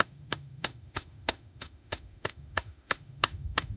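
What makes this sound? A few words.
chopping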